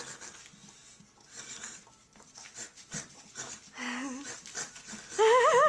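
French bulldog puppy playing tug with a rubber toy: short huffs and scuffles, then a loud high-pitched growl that wavers up and down from about five and a half seconds in.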